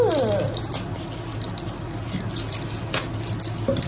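Small plastic candy wrappers of mini KitKat bars crinkling and tearing as they are opened, in faint scattered crackles. A short rising-and-falling voiced sound comes near the start, and a steady low hum runs underneath.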